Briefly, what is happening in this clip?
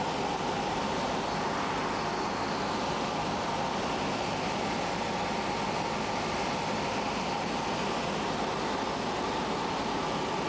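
Steady engine and propeller drone of a small high-wing light aircraft in flight, heard inside the cabin.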